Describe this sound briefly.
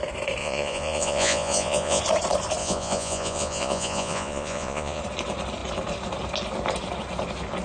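Molten aluminium bronze pouring from a crucible into a sand mould, the mould flaring into flame with a hissing, crackling burn over a steady low rumble.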